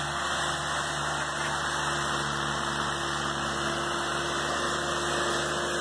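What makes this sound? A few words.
tractor engine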